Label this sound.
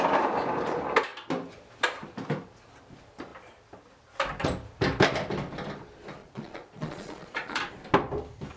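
miniature locomotive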